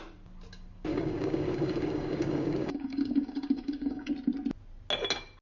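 A click as a stainless electric kettle's lid is pressed open, then a rush of water and a steady stream pouring into a ceramic teapot, ending with a short ringing clink of the teapot's lid just before the sound cuts off.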